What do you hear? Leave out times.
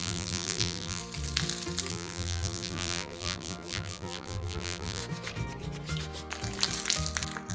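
Chicken pieces sizzling and crackling in a nonstick frying pan, with a paper towel rubbing and scraping across the pan as the excess fat is wiped off.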